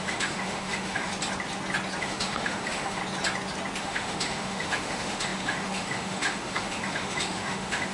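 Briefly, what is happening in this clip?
Mechanical clock ticking steadily, with a faint steady hum underneath.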